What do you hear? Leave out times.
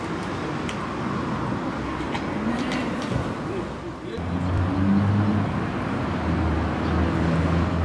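Street ambience of people talking in the background and road traffic.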